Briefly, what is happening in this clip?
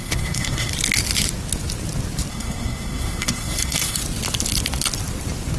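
A knife cutting and coring a red bell pepper.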